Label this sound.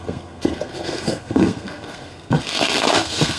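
plastic bag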